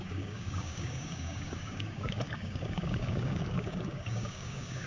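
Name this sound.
scuba bubbles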